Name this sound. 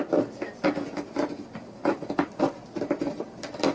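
cat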